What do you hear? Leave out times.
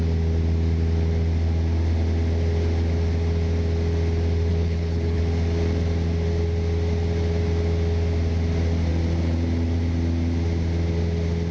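Cessna 172's piston engine and propeller running at takeoff power through the takeoff roll and climb-out, a loud steady drone with a deep hum, heard from inside the cabin.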